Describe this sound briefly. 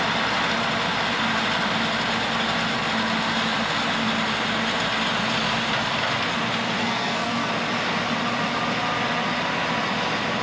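Heavy farm machinery running steadily: a self-propelled forage harvester chopping standing corn into a silage truck driving alongside it, with the trucks' engines.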